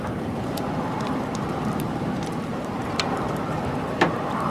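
Outdoor storm ambience: a steady rumbling noise with scattered short ticks, and two sharper clicks about two and a half and three and a half seconds in.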